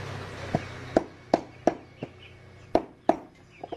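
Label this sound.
hammer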